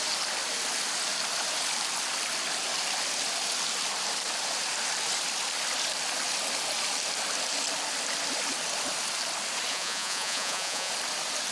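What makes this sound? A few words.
fountain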